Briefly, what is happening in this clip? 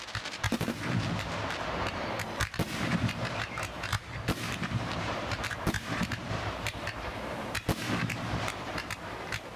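Fireworks cakes and roman candles firing in rapid volleys from ground level.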